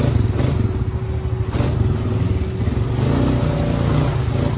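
ATV engine running steadily under the rider as the four-wheeler is driven through mud, with the engine note rising briefly a little past the middle.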